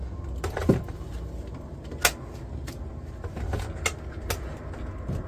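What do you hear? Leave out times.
Plastic knocks and clatters from a flat-screen computer monitor being handled and its plastic stand base being taken off. The knocks are scattered.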